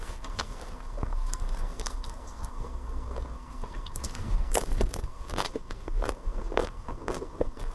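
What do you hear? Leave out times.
Close-miked eating of Magnum ice cream bars: irregular bites and chewing, with the crisp chocolate coating cracking and crackling into many small sharp clicks.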